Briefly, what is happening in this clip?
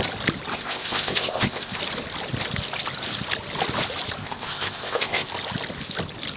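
Water splashing and slapping against the bow of a canoe moving through choppy water: a continuous dense crackle of small splashes, with wind buffeting the microphone.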